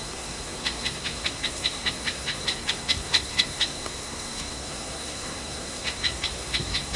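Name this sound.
bird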